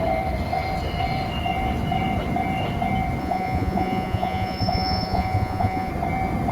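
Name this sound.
crossing bell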